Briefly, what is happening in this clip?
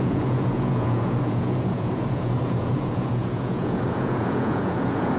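The four turboprop engines and propellers of a Lockheed C-130 Hercules droning steadily in cruise flight, a constant low hum that keeps the same pitch.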